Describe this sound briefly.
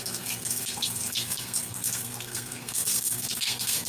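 Bucket bath: water scooped with a plastic dipper and poured over a person, splashing in repeated, irregular pours.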